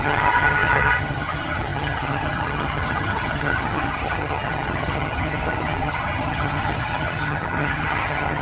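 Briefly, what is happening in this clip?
Fast white-water rapids of a mountain river rushing loudly and steadily.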